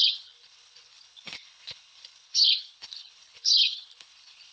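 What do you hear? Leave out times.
A bird chirping.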